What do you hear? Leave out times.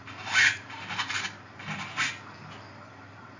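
Young brown-throated sunbird in speckled (trotol) plumage giving its chattering ngeriwik call.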